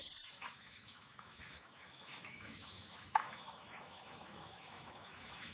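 A baby macaque gives one short, high squeal that rises steeply in pitch near the start, over a steady high-pitched insect chorus. A single sharp click comes about three seconds in.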